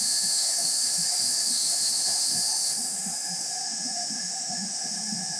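WashTec automatic car-wash gantry running: a loud, steady high hiss with a steady whine underneath. The hiss eases slightly about three seconds in.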